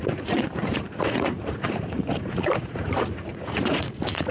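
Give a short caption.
Hands working a tangled nylon gill net off a large fish on a styrofoam float: irregular rustling, scraping and short knocks.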